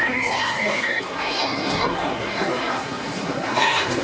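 Indistinct chatter of several voices, children among them, in a large echoing room, with a short high-pitched voice near the end.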